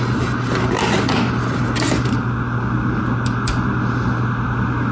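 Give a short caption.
Kitchen handling sounds in several bursts: aluminium foil crinkling and a metal spoon tapping and scraping as cherry pie filling is spooned onto crescent roll dough and the dough is rolled up. A steady low hum runs underneath.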